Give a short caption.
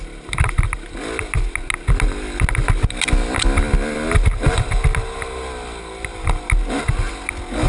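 GasGas dirt bike engine revving up and down over and over as it is ridden hard, with many short knocks mixed in.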